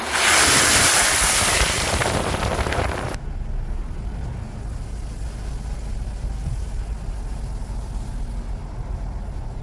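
Car driving along a wet dirt track, a loud rush of water splashing from the tyres for about three seconds. Then, about three and a half seconds in, it changes abruptly to a steady low rumble of wind buffeting the microphone as the car drives on.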